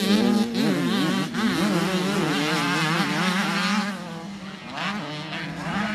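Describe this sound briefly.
Motocross dirt bike engines racing, the pitch climbing and falling as the riders work the throttle.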